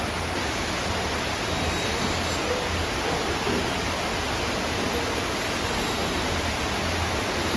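Steady rain falling, an even hiss with no breaks.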